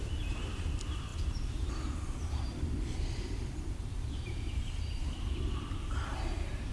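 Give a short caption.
Several woodland birds chirping and giving short whistled calls over a steady low rumble.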